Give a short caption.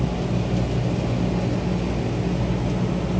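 Steady city background noise: a constant low hum under an even wash of distant traffic, with no distinct events.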